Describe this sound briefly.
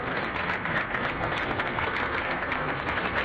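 Large crowd applauding, a dense, steady clapping that holds at the same level without a break.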